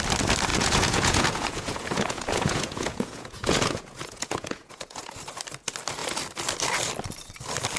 Charcoal placed into a makeshift recording bed/pallet with a fabric for dampening. Recorded with ZoomH5 at 96Hz. Raw file recordings with a bit of noise reduction.